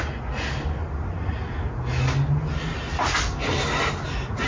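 A man breathing hard while doing burpees, several short, sharp exhales at uneven intervals.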